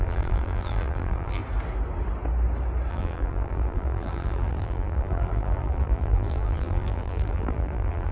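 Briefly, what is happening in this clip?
Outdoor ambience.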